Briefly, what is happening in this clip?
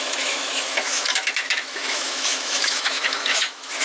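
Hand tools and steel locking wire scraping and clicking against metal as the wire is cut and pulled out through the heads of the hood bolts. It is a thin, scratchy rasp broken by many sharp clicks.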